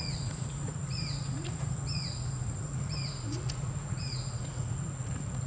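A bird calling about once a second, each call a short, high chirp that slides downward, over a steady high-pitched whine. Two sharp clicks come just short of three and a half seconds in.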